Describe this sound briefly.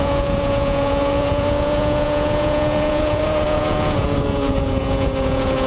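Yamaha R6's EDR-built inline-four engine running hard at high revs on track.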